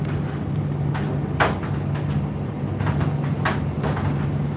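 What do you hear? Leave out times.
Indesit IDC8T3 condenser tumble dryer running mid-cycle: a steady motor hum with irregular knocks and clicks as the load tumbles in the turning drum.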